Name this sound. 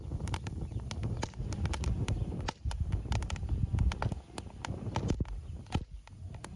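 wood fire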